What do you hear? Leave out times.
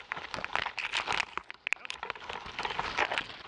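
Leaves and thin branches rustling and scraping right against a small quadcopter's onboard GoPro caught in a tree. It is an irregular run of many sharp snaps and rustles, with no motor sound.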